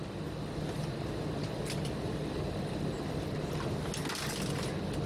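Steady low hum in the cabin of an Airbus A320 parked at the gate before departure, with a few faint clicks and a brief rattle about three and a half seconds in.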